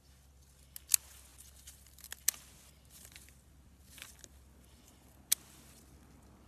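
Hand pruners snipping through white sage stems: three sharp snips, about a second in, about two and a half seconds in, and about five and a half seconds in, over a faint steady low hum.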